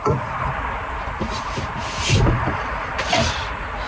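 A drinks can and a beer glass knocking on a wooden table as they are set down and handled: a sharp knock just after the start, a duller thump a little past halfway, and another sharp knock near the end.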